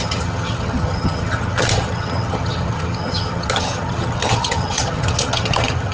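Plastic snack packet crinkling in a person's hands and being cut open with scissors: scattered sharp clicks and crackles, the loudest about one and a half seconds in and again about five and a half seconds in, over a faint steady low hum.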